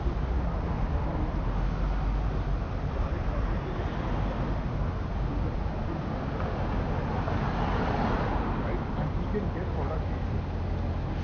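Busy city-street ambience: steady road traffic with a low rumble and the voices of passers-by.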